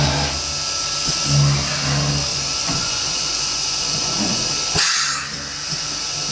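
IMA BIMA 600 CNC machining centre running over a wooden door panel: a steady machine hum and hiss that swells in short stretches. A sharp click and a brief burst of hiss come about four and a half seconds in.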